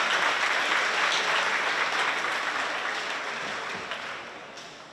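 Audience applauding, dying away over the last couple of seconds.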